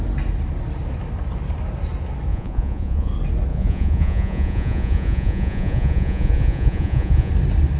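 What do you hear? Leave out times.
Steady low rumble of a moving vehicle heard from on board: engine and road noise, without any sharp events.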